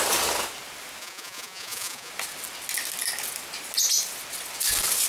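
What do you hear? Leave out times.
Pet parrots flapping their wings in several short bursts.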